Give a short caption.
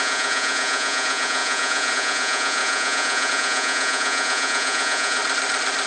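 Oil film strength test machine running under load: its electric motor spins a shaft against a weighted test sample in hot oil. It makes a steady mechanical hum with a high whine, with no change in pitch.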